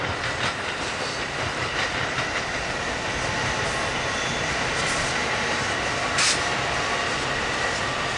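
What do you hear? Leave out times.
Metra Electric bilevel electric multiple-unit train passing, its wheels clicking over rail joints under a steady high whine.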